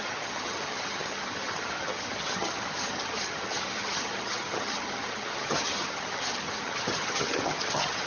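A Ragdoll cat's paws scratching and scraping at the inside of a cardboard box, over a steady hiss. The scratches come in short strokes, growing louder and closer together in the second half.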